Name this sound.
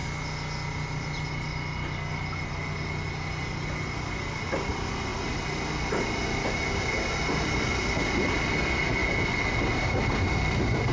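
subway train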